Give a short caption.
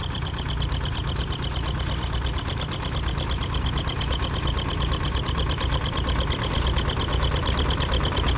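Bolinder-Munktell BM-Victor tractor engine running steadily under load while pulling a reaper, mixed with the reaper's fast, even clatter of cutter bar and rake mechanism.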